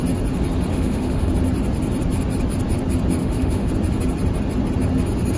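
A 2B graphite pencil shading on paper: faint scratching in quick, repeated back-and-forth strokes as a square of a value scale is darkened.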